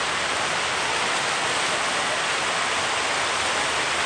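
Steady rushing noise of sea surf and waves, even and unbroken.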